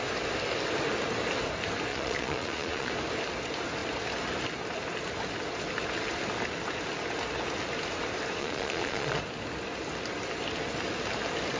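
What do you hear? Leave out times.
Heavy rain falling steadily on a corrugated metal roof, heard from underneath as an even, unbroken patter.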